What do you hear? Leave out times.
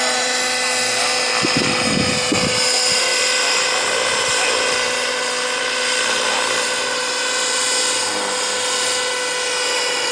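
Electric motors of radio-controlled model aircraft whining steadily, including an F6F Hellcat model with a 1000Kv motor and three-blade propeller.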